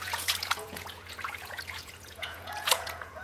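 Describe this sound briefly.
Water sloshing and splashing as hands knead and rinse raw pork intestine in a metal basin, with chickens clucking in the background.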